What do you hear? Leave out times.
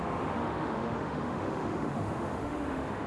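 Steady road traffic noise.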